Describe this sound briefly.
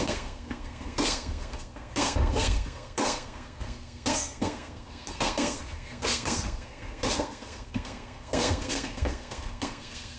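Boxing gloves landing punches on a heavy bag and in sparring.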